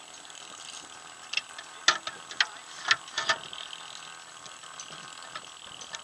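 A string of sharp, irregular metallic clicks and ticks, about half a dozen between one and a half and three and a half seconds in, over a faint steady background.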